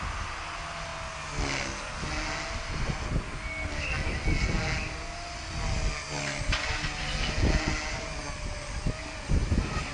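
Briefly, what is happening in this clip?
Align T-Rex 250 electric flybarless RC helicopter flying, its motor and rotor whine wavering in pitch as it manoeuvres. Gusts of wind buffet the microphone with a rumble that comes and goes.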